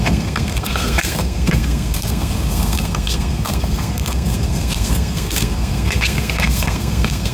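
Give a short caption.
Handling of a cardboard CD sleeve and paper inserts: scattered light taps, clicks and rustles.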